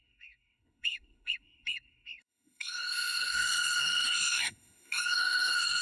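Alpine marmot alarm whistling: a quick run of short, sharp chirps, then two long, loud, shrill whistles held on one pitch, each about two seconds long and dropping at the very end.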